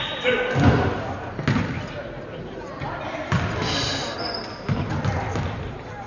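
A basketball bouncing a few times on a hardwood gym floor, about two seconds between bounces, echoing in the large hall, with indistinct spectator chatter underneath.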